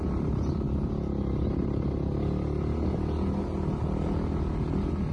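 Motorcycle engine running steadily as the bike rides along, cutting off suddenly near the end.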